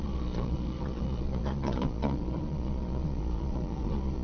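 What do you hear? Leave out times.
JCB 3DX backhoe loader working its backhoe arm: the diesel engine running steadily with a steady whine over it, and sharp clanks and knocks from the arm and bucket.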